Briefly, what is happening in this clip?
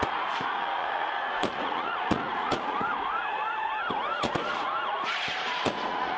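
Crowd of football fans noisily celebrating a win.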